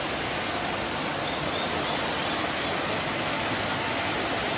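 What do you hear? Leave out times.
Steady rush of a shallow mountain river running over boulders and small rapids.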